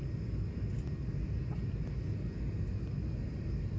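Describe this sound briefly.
Steady low roar in the economy cabin of an Airbus A220-300 in flight, from airflow and its Pratt & Whitney PW1500G geared turbofan engines, heard from a window seat as the descent begins.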